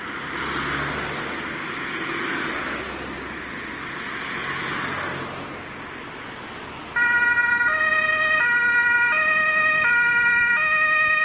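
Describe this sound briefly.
German ambulance's two-tone siren (Martinshorn) alternating between two pitches.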